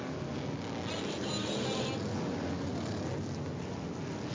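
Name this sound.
race car engines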